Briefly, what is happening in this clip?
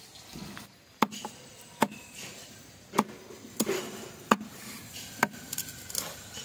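Knife chopping on a wooden cutting board.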